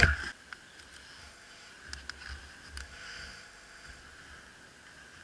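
A brief burst of crashing and crackling of leaves and branches as people scuffle in the undergrowth, cutting off about half a second in. After that it is quiet, with a faint steady high-pitched drone and a few light clicks.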